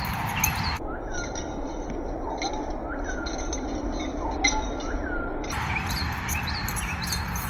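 Small birds chirping over and over in short, quick calls, over a steady low rumble.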